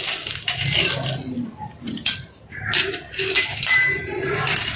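Steel tempering ladle clinking against the rim of a glass of buttermilk as the ghee tempering is poured in: several sharp clinks, some ringing briefly.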